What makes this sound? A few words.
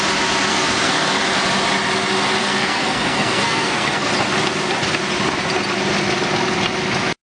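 tractor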